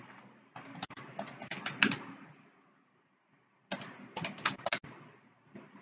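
Typing on a computer keyboard: two short runs of quick keystroke clicks, the first about half a second in and the second a little past the middle.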